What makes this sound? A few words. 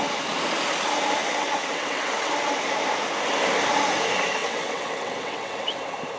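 train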